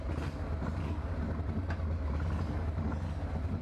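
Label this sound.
motorcycle engine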